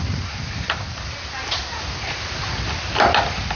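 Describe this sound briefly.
Hand screwdriver driving a screw through a metal anchor-mount bracket into a pontoon deck.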